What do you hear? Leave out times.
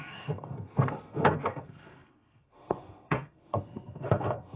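Metal hand wrenches clanking and knocking against a chrome tub drain and the fiberglass tub as a stuck drain is worked loose: irregular sharp knocks and clatters.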